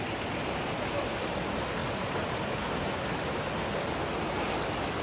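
Fast, shallow stream rushing over a rocky bed in small rapids: a steady, even rush of water.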